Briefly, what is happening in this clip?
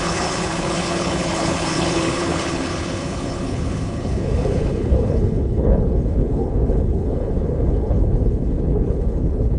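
Low steady rumble.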